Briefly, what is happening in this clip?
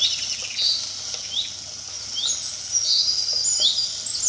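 Birds chirping and trilling: bright high chirps, short down-slurred notes and fast trills in clusters.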